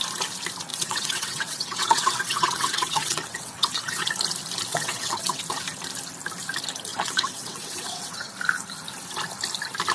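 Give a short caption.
Kitchen faucet running steadily through a pull-out spray head onto a whole raw chicken in the sink, with splashing and wet squelching as hands rub and turn the bird under the stream.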